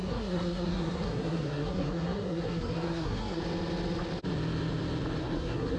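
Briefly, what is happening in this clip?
Aprilia Tuono V4 1100 Factory's V4 engine running while riding.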